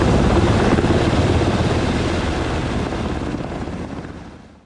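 Black Hawk helicopter's rotor and turbine noise, fading out steadily and cutting to silence near the end.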